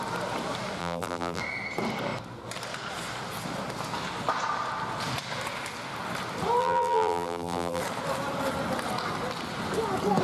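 Ice hockey rink ambience during play: spectator voices in steady chatter, with sticks and the puck knocking on the ice and boards. One drawn-out shout comes about 6.5 s in.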